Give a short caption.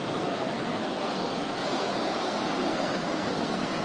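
Ocean surf breaking and whitewater washing up a sandy beach.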